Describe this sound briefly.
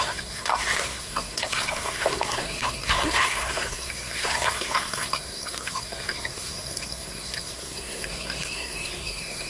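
Pond water splashing and sloshing around a person wading waist-deep and flicking a fishing rod, with irregular splashes and drips.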